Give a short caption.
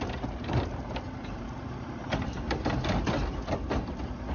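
Mack LR garbage truck.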